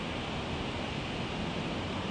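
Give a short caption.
Steady outdoor ambience with a light breeze, heard as an even hiss-like rush with a low steady hum underneath, picked up by a Rode VideoMic fitted with its foam windscreen.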